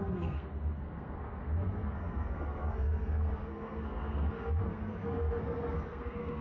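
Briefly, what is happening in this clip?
Jet airliner flying overhead.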